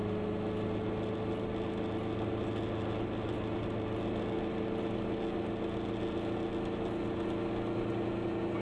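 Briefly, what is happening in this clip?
Goggomobil's small air-cooled two-stroke twin engine running steadily while the car drives along.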